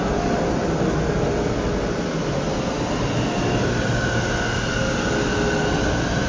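Steady rushing noise of a busy hall where live-steam model locomotives are being made ready, with a faint high whine joining about three and a half seconds in.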